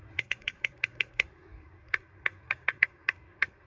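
Typing clicks on a smartphone's on-screen keyboard: two quick runs of short, sharp clicks, about seven in the first second and a half and about seven more over the next second and a half.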